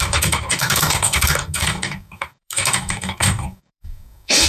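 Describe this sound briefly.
Typing on a computer keyboard.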